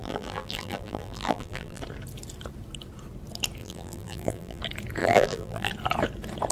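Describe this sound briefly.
Close-miked eating sounds: a person biting and chewing mushrooms in spicy sauce, with many short, irregular mouth clicks and crunches.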